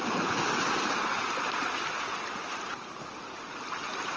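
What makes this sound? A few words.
sea waves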